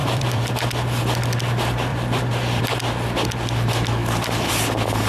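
Footsteps on a snow-covered pavement, about two steps a second, over a steady low hum.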